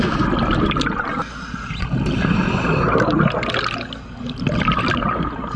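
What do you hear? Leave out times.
Scuba diver breathing through a regulator underwater.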